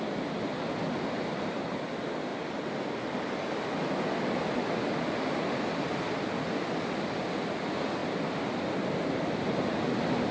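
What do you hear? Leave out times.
Ocean surf washing and breaking over a rocky shore, a steady rushing.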